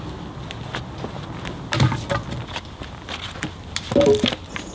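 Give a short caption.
Cut logs knocking as they are dropped and stacked on a log pile: several sharp wooden knocks.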